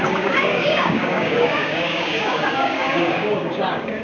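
Many voices shouting and calling over one another, spectators and young players, in an ice hockey arena.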